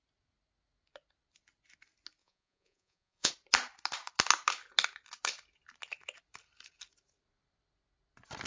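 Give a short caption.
Wrapper of a King Egg chocolate egg crinkling and tearing as it is unwrapped by hand: a few light rustles.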